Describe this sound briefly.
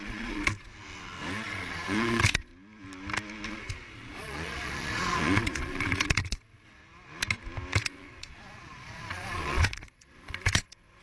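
Motocross bike engine at race pace, its pitch rising and falling as the rider works the throttle and gears. The engine falls away briefly a few times, with sharp knocks and clatter over the rough track.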